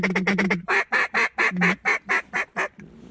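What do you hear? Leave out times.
Hand-blown duck call working a single duck.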